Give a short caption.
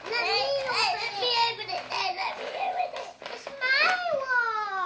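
Young children talking in high-pitched voices, their words unclear.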